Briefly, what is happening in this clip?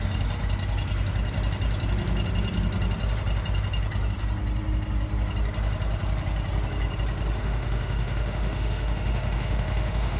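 VacTron CV573GT vacuum excavator's engine starting up and running with its water pump switched on.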